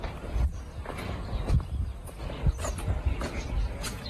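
Footsteps of a person walking on open ground, irregular knocks about twice a second over a low rumble.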